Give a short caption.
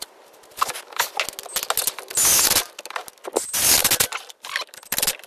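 Cordless impact driver running 4 mm Allen bolts back in at a snowmobile engine's mag-side crank bearing, in several short bursts.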